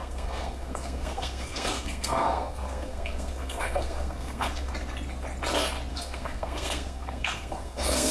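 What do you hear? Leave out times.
Wet mouth sounds of someone eating soft braised pork belly and glass noodles: irregular smacking, squelching chewing and sharp lip clicks, over a steady low hum.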